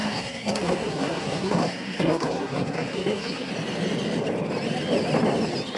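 Two radio-controlled monster trucks launching at full throttle and racing over a dirt track: a high whine from their electric motors and gears over the rush of big tyres churning dirt, starting suddenly with the launch.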